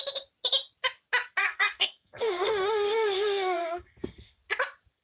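A child's voice making play dragon noises: a quick string of short laughing or chirping sounds, then one long, high, wavering screech about halfway in, then a few short squeaks.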